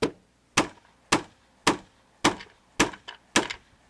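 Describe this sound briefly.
Wooden peg being driven into a round-timber purlin joint with a heavy mallet whose head is a lawn bowl.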